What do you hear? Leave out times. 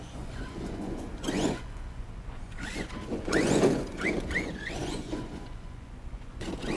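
Electric RC monster truck running in several short bursts of throttle on a dirt path, over a steady low rumble of wind on the microphone.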